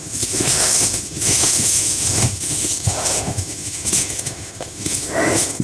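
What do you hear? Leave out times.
Dry grass and stems rustling and crackling close to the microphone, with small irregular snaps and scrapes as a knife cuts a saffron milk cap mushroom out at its base.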